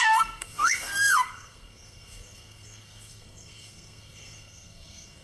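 Indian ringneck parakeet giving three short, loud calls that glide up and down in pitch within the first second and a half, followed by faint, soft high chirps.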